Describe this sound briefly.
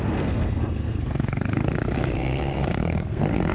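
KTM 450 dirt bike's single-cylinder four-stroke engine running hard at speed, its pitch rising and falling as the throttle is worked.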